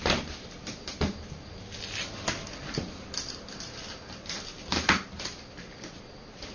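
Pink Plarail plastic toy train track pieces being handled and joined, making irregular light clicks and knocks.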